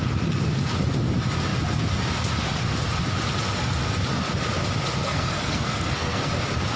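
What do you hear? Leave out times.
Heavy rain falling steadily, with a low rumble of slow-moving traffic under it.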